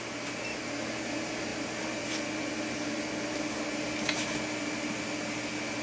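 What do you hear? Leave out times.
Induction heater running with a steady electrical hum and fan noise while a small part heats in its copper coil.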